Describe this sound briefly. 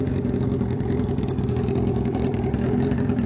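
Honda CBX 750F's air-cooled inline-four engine idling steadily through a straight pipe with no muffler.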